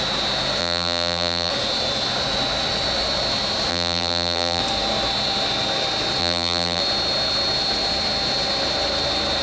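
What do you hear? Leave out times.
Plastic sealing-strip extrusion line running.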